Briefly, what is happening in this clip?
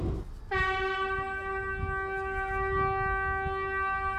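A steady low rumble.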